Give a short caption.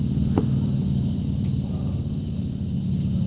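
Steady low outdoor rumble.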